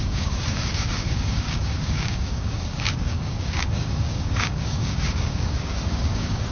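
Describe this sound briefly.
Dry broom sedge grass rubbed and twisted between the hands, a steady rustling hiss as the fibers break down into fine tinder.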